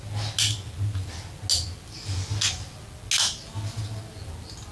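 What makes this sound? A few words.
handling clicks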